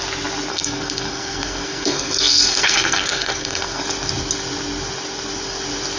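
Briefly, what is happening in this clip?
A batter-coated green gram ball (sugiyan) deep-frying in hot oil in a steel kadai, a steady sizzle with scattered pops and crackles.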